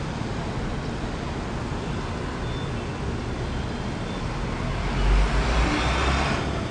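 Steady hum of city road traffic from the streets beyond the grounds. About four and a half seconds in it swells louder for a second or so, with a deep rumble.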